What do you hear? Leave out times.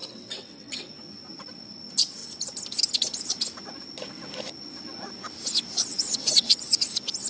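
Baby macaque squealing and screeching in short, high-pitched bursts, coming in rapid clusters: the distress crying of an infant wanting comfort from its mother.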